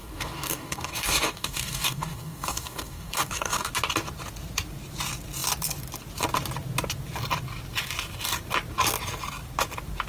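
Small scissors snipping through acetate window sheet and double-sided tape, trimming close along a paper frame's edge: a run of short, sharp, irregular snips.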